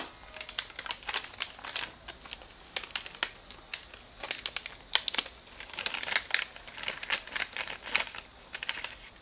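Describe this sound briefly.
Plastic film snack sachet being torn open and handled, crinkling with many irregular sharp clicks and crackles.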